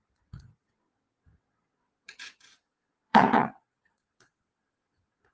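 Handling noise from a monitor's circuit board and plastic rear housing: a few light clicks, then one louder knock about three seconds in.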